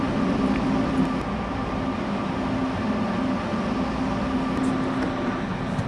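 Frecciarossa high-speed electric train standing at the platform, its equipment giving a steady hum with a high whine over it. Near the end the whine stops and a low rumble takes over.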